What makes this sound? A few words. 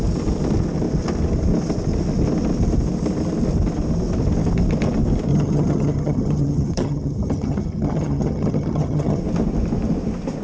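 luge cart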